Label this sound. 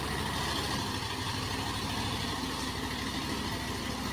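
truck engine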